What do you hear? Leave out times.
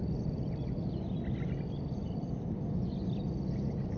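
Outdoor ambience.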